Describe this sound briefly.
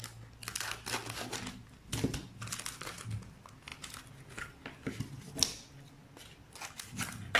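Clear packing tape pulled off the roll in short rips and pressed onto a cardboard strip bent into a ring, with crinkling and the rustle of the cardboard being handled.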